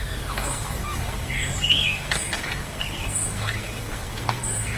Amb - Bamboos creaking and rustling with the wind
A bamboo grove near the Anse Des Cascades (Reunion Island, St Rose). Bamboos creaks as they hit each others with the wind, their leaves rustle in the wind. The waves from the nearby Indian Ocean can be heard.
Multiple takes separated by silences.
Recorded with : Zoom H1 stereo mic (1st gen)